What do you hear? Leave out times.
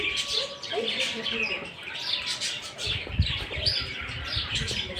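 Many small birds chirping continuously.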